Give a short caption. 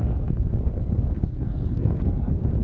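Wind buffeting a camera microphone on an open boat.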